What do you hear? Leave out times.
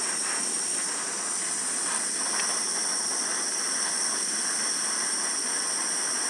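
Small handheld blowtorch, filled with lighter fuel, burning with a steady hiss while its blue flame is played on a die-cast metal toy cab.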